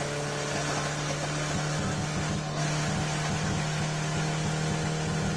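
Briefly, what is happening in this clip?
Rally car engine running hard at speed, heard from inside the cabin over loud road and tyre noise.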